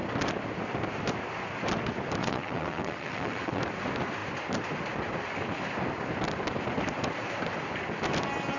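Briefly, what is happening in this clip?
Wind rush and rumble of a Jan Shatabdi passenger train running at about 100 km/h, heard from an open window or door, with many sharp, irregular clacks of the wheels over rail joints and the steel girder bridge.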